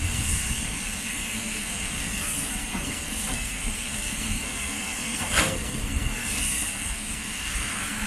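BR Standard Class 9F steam locomotive standing in steam, hissing steadily over a low rumble, with one sharp knock about five and a half seconds in.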